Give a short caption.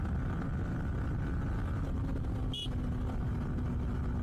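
Yamaha R15M's single-cylinder engine pulling through the gears under acceleration: its pitch climbs, drops at an upshift, and climbs again several times.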